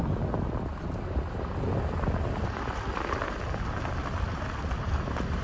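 Wind rushing over the microphone: a steady low rumbling noise with no distinct events.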